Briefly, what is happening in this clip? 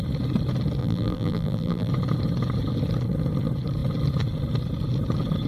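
A drill press running with a sanding attachment inside an oak mug: a loud, dense, steady machine noise.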